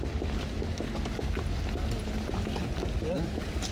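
Footsteps of a group of people walking on pavement, many short irregular steps, with faint voices of the group.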